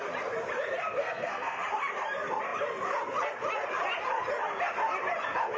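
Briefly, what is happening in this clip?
Many dogs barking at once in a continuous din.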